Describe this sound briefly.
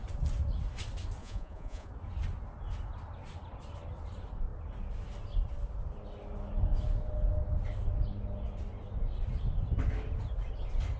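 Small birds chirping in many short calls, over an uneven low rumble of wind on the microphone.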